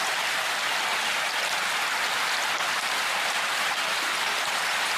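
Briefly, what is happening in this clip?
A steady, even hiss like light rain, holding the same level throughout.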